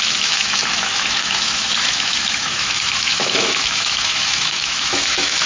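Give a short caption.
Sliced onions sizzling in hot oil in a kadai just after being tipped in, stirred with a wooden spatula that knocks now and then against the pan.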